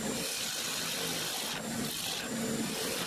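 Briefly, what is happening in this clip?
Wood lathe running with a gouge cutting a spinning silver maple blank.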